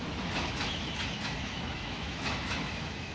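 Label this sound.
train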